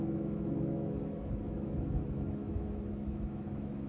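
A chord on an acoustic piano dying away slowly, its notes still ringing under held keys.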